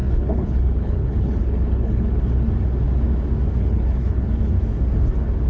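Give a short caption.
Steady rumble of a car cruising on a highway, tyre and engine noise strongest at the low end.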